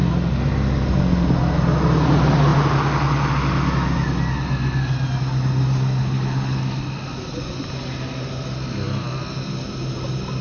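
A motor vehicle's engine running steadily with a low hum, dropping in level about seven seconds in.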